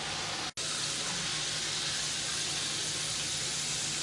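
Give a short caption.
Potato fries frying in hot oil in a cast iron skillet: a steady sizzle as they are turned with a slotted spoon.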